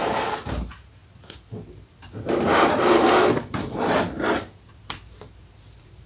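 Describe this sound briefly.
Rubbing, scraping noise in two bursts.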